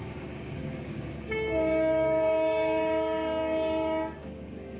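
Diesel locomotive of the Darjeeling Himalayan Railway toy train sounding its horn in one long, steady multi-tone blast of about three seconds, starting about one and a half seconds in and cutting off abruptly, over the low steady running of the locomotive's engine as it comes round the loop.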